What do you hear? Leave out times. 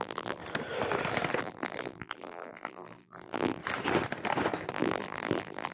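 Crinkly foil snack bag of Slim Jim Fire Fries rustling and crackling as a hand works in it.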